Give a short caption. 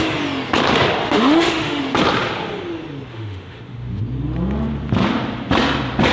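Nissan GT-R's twin-turbo V6 on an Armytrix exhaust.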